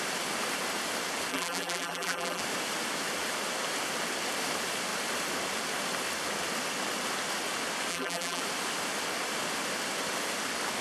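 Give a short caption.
Steady rushing of the Firehole River's fast current, an even unbroken water noise.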